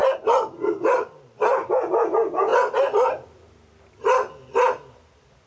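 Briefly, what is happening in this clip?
Dog barking.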